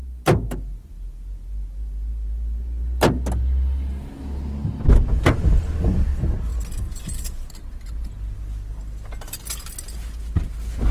Soundscapes > Indoors
Interior POV of automatic diesel saloon car, 2011, quiet engine. Driver unlocks the car, enters the vehicle, starts the car and drives around town (Aylesbury) with pot holes, speed humps, stops at traffic lights etcetera before stopping and turning off the engine. Driver then exits the vehicle and locks the car.